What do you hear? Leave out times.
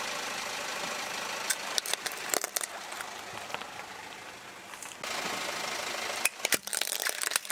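Car tyre rolling slowly over plastic toys on gritty concrete, crushing them: the crunch of grit under the tread with clusters of sharp plastic cracks as each toy breaks. Several separate crushes follow one another, each starting abruptly.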